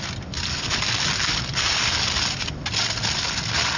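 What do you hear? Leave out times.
Aluminium foil crinkling and crackling as it is folded and pressed shut into a parcel by hand, with a couple of short pauses in the handling.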